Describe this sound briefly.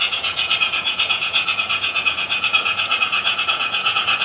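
Howes DCC sound chip in a Bachmann model Robinson O4 steam locomotive playing rapid rhythmic exhaust chuffs through its small speaker.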